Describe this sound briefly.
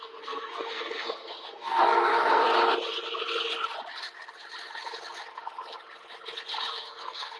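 Steady hum of running machine-shop equipment, with faint clicks and rubbing as a dial indicator on a long arm is handled and set against the steel column.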